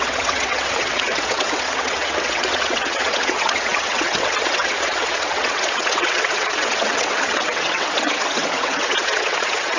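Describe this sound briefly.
Shallow stream water running steadily over rocks and through a small metal gold-washing sluice box.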